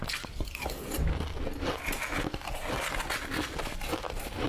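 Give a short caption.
Crushed ice being crunched and chewed right at a clip-on microphone, a dense, continuous run of sharp crackles and crunches.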